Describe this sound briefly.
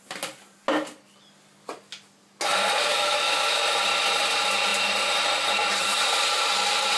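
A few short clatters as coffee beans are tipped into an espresso grinder's hopper.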